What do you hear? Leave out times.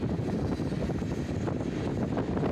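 Freight cars of a mixed freight train rolling past: a loud, steady rumble of steel wheels on the rails, broken by irregular sharp clicks and clanks.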